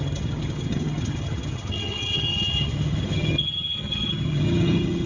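Heavy rain pouring onto a flooded street, with a vehicle horn honking twice, about one and a half seconds in and again a second or so later, and a motor vehicle passing near the end.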